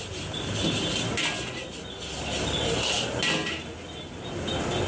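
Metal ladle scraping and clanking against a steel wok as fried rice is stir-fried, a few separate strokes over a steady low rumble.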